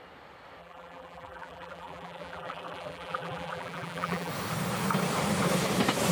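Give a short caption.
E351 Super Azusa electric limited express approaching and passing close by at speed, its wheels clattering over the rails.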